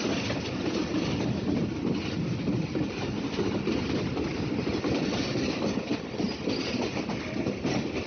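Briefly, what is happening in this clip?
Passenger train running, heard from aboard: a steady rumble of wheels on the rails with rail-joint clickety-clack throughout.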